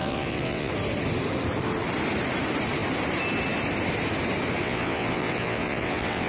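Loud, steady rush of river water spilling over a check-dam weir and churning into white water below.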